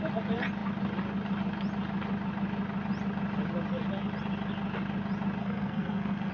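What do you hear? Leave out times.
A van's engine idling with a steady low hum, under faint scattered voices.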